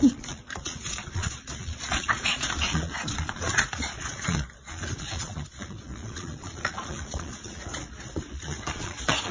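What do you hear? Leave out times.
Schnauzer puppies and their mothers at play.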